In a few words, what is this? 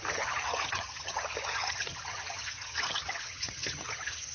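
footsteps in water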